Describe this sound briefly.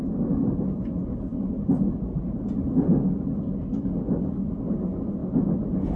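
Korail Nuriro electric multiple-unit train running, heard inside the passenger car: a steady low rumble with a few faint clicks and knocks from the carriage.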